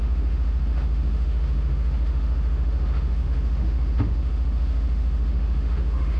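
Fishing boat's engine running steadily, a loud low throb with an even pulse, with one short knock about halfway through.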